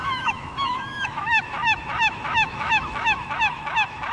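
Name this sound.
honking calls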